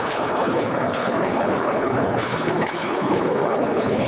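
Foosball play on a Leonhart table: scattered sharp knocks of the ball and the rod men, one standing out about three seconds in, over a steady din.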